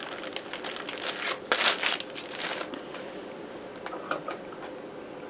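A plastic bag holding a lump of clay crinkling as it is handled and set down, loudest about one and a half seconds in. The crinkling stops about two and a half seconds in, followed by a few light clicks.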